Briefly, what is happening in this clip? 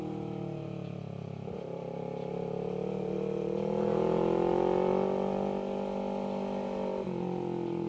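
Honda CBR250RR's parallel-twin engine through an R9 GP stainless-steel aftermarket exhaust while riding: the engine note rises and falls again and again as the bike accelerates, shifts and rolls off the throttle.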